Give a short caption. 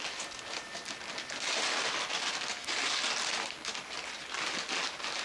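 Christmas wrapping paper being torn and crumpled off a large present, in repeated bursts of ripping and crinkling.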